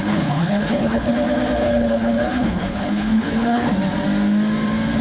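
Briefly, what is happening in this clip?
Mitsubishi Lancer Evolution IX rallysprint car's turbocharged four-cylinder engine, heard from inside the cabin.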